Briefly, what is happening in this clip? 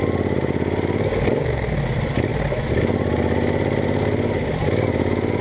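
Yamaha Super Ténéré 1200's parallel-twin engine running while the bike rides slowly through traffic, its pitch rising and falling with the throttle.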